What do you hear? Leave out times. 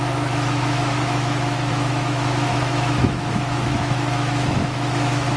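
A steady engine hum holding a few fixed pitches.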